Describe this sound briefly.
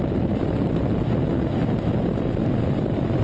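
Flexwing microlight trike in flight: its engine and propeller drone loud and steady, mixed with wind rushing over the open-cockpit microphone.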